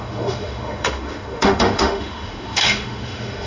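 A metal slotted spoon stirring potatoes, peas and minced meat in a kadai, clinking sharply against the pan about five times, mostly between a half and two and a half seconds in.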